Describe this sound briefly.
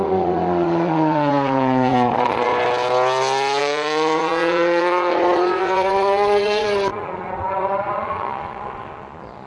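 Honda RC213V MotoGP bikes' V4 engines at racing speed, pitch climbing as they accelerate through the gears and falling away on braking and as they sweep past. Several passes are cut one after another.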